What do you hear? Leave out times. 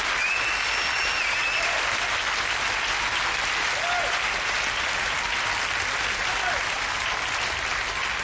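A large audience applauding, with scattered cheers and whoops, gradually fading down.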